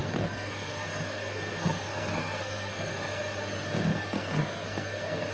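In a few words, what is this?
hand mixer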